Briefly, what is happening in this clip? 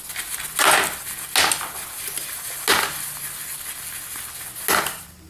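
Paintbrush bristles scrubbing small rusty steel tool parts in a plastic tub of degreaser with quick strokes. The parts clink and clank against each other and the tub as they are handled.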